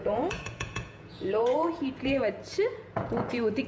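A spatula knocking and scraping against a white ceramic-coated wok while thick milk cake mixture is stirred: a sharp knock about half a second in and a run of clicks near the end.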